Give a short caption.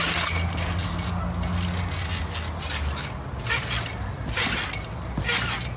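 Trampoline being bounced on.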